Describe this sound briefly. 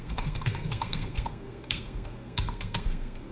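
Typing on a computer keyboard.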